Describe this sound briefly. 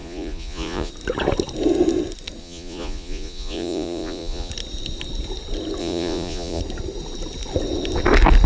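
Water sounds heard through a camera dipped underwater while snorkeling.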